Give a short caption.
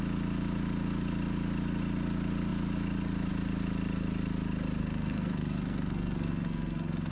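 Firman WH3200IE inverter generator engine running hard under a load of about 1,450 W from a battery charger and water heater.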